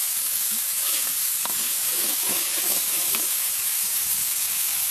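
Chopped shallot, garlic, ginger and chili sizzling in hot oil in a large wok while a steel ladle stirs them, with a light tap about one and a half seconds in.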